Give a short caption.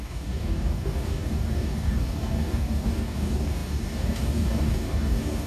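Airliner's engines at takeoff thrust heard from inside the cabin during the takeoff roll and liftoff.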